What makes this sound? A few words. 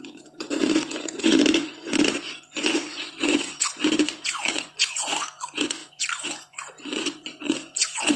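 ice chewing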